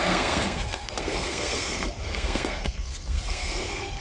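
Rustling of grass and leaves as freshly caught snakehead fish and eels are handled and picked up by hand, coming and going in patches, with a few sharp clicks about a second in and again near three seconds.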